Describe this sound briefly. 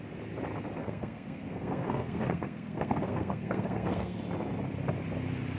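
Motorcycle riding through dense city traffic: the bike's engine runs steadily under the passenger among other motorbikes and cars.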